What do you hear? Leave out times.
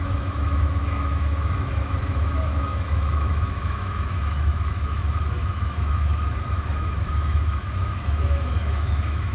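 Steady low rumble with a thin, steady high whine over it: background machinery or room hum, with no distinct event.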